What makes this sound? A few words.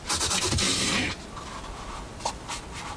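sponge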